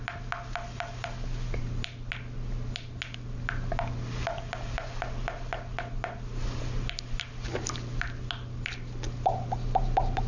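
Mouth sounds made into a small plastic cone: quick tongue clicks and pops, about three to four a second, each with a short hollow ring from the cone, with brief pauses between runs.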